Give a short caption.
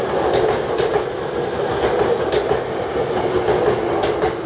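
JR Yamanote Line electric commuter train pulling into the platform, its wheels clicking over the rail joints under a steady rumble.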